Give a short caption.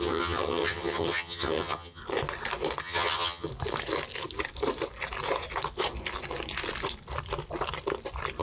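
Several children biting and chewing crispy fried chicken drumsticks: irregular crunching of the fried coating with chewing sounds.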